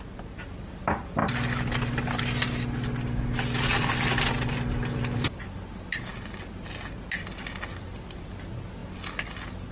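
A microwave oven clicks shut and runs with a steady low hum for about four seconds before cutting off, heating a bowl of whole-oat rice. Then a metal spoon clinks a few times against the ceramic bowl as the cooked oat rice is stirred.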